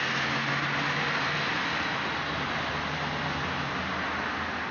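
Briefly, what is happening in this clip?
A motor vehicle driving past.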